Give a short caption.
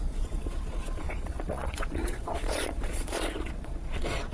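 Close-miked eating.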